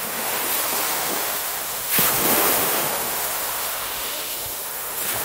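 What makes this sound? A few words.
waves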